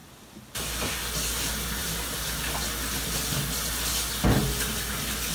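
Kitchen sink tap turned on about half a second in, water running steadily into the sink as hands are washed under it. A single sharp knock sounds near the end.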